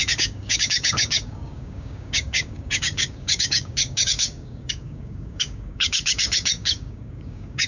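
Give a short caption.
Common myna giving harsh, rasping calls in quick runs, begging with its beak wide open as it is hand-fed.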